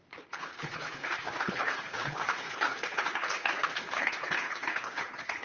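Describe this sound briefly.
Audience applauding.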